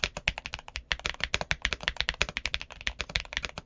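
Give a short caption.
Steady, fast typing on a GMK67 mechanical keyboard fitted with Milk Princess linear switches (MMD Princess stem and 53 g spring in a Gateron Milky Red housing) and YQ Dolch Cherry keycaps: a dense, unbroken stream of keystrokes.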